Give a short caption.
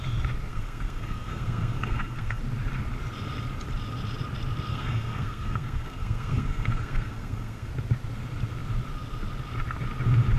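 Mountain bike riding down a dirt trail: wind rumbling on the camera microphone, with a steady high buzz and scattered knocks and rattles.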